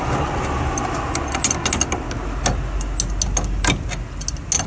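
Irregular metallic clicks and taps of a wrench on an old external garden tap as it is worked loose from its wall fitting, over a low background rumble.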